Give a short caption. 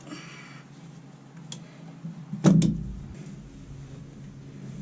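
Irregular metal clicks and knocks of locking pliers (vice grips) worked against small screws.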